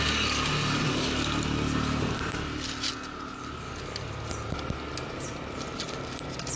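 A motor vehicle engine running steadily with a low hum, fading away about three seconds in. Two sharp clicks in quick succession follow about four and a half seconds in.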